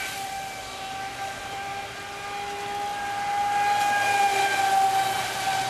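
Traxxas Spartan RC speed boat's brushless motor running flat out on a 4S LiPo battery: a steady, high-pitched whine that holds one pitch. It dips slightly about half a second in and grows louder from about three and a half seconds in.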